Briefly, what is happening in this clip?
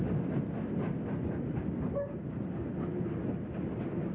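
Steam-hauled passenger train running, heard from a coach window: steady rolling noise with wheels clicking over rail joints and points.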